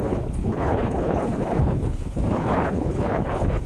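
Wind buffeting the microphone: a loud, low rush without any tone that swells and eases several times.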